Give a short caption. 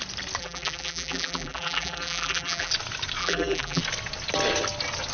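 Duck eggs frying in hot oil, a steady sizzle and crackle, with metal utensils scraping and tapping against the pan now and then.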